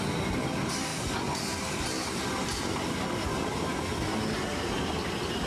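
Harz narrow-gauge 2-10-2 steam tank locomotive 99 7241-5 passing close by as it pulls its train out, its running gear and wheels working on the rails. A few loud hisses of steam come between about a half and two and a half seconds in.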